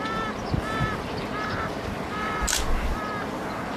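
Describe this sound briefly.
Black-winged stilts calling.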